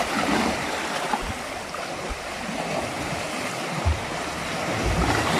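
Steady wash of waves and wind around a small fishing boat, with a couple of low wind thumps on the microphone past the middle.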